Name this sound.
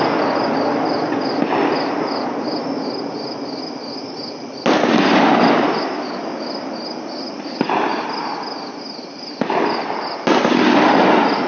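fireworks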